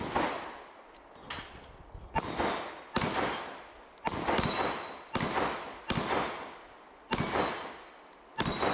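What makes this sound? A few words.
pistol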